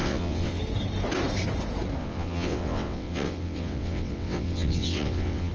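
Supermarket background: a steady low hum with scattered short clicks and knocks, the sharpest about one and a half seconds in and again about three and a half seconds in.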